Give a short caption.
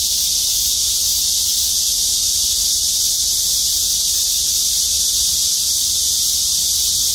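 Chorus of cicadas in the trees, a dense high-pitched buzz.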